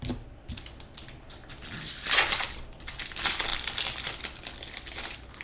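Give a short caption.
Trading-card pack wrappers crinkling and tearing as packs are ripped open by hand.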